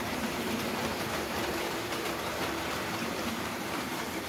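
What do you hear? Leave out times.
Märklin H0 model train running along the track: a steady hiss of the wheels rolling on the rails, with some faint humming tones underneath.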